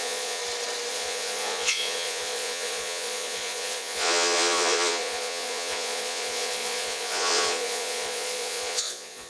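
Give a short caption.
Drill press running, its twist bit cutting into a flat steel bar. A steady motor hum runs under louder cutting stretches each time the bit is fed down.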